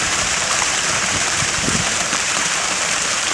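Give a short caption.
Fountain water jets splashing steadily: an even, high hissing rush of falling water, with a couple of faint low thuds.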